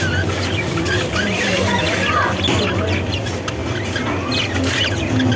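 A flock of budgerigars chirping and chattering in short, scattered warbling calls, with one sharp click about two and a half seconds in.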